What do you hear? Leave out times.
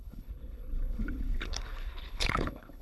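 Muffled water noise as heard through an underwater camera.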